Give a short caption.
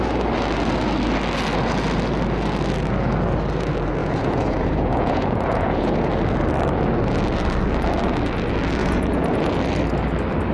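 Lockheed Martin F-35's single Pratt & Whitney F135 jet engine running in afterburner.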